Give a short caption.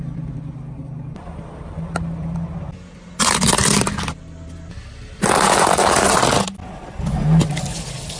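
A car tyre crushing objects on asphalt.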